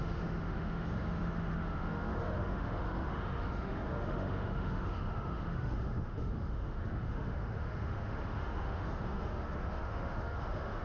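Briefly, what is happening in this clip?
Motorcycle engine running on the move.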